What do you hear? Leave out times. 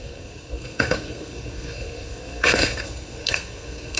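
Laptop keyboard being typed on: faint, irregular key clicks in scattered taps and short runs, with a few sharper clicks standing out.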